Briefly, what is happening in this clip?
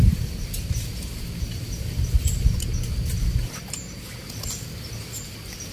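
Hands working loose soil while planting a cashew seedling: soft scraping and crumbling of earth.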